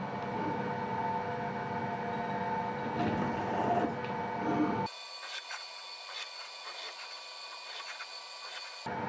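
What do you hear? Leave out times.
FLOTT TB 14 bench drill motor running steadily while cutting into a steel jaw.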